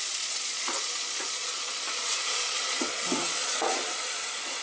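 Diced beets stewing in a steel pot with a little water, sizzling steadily, with a few light knocks about a half, two and a half and three and a half seconds in.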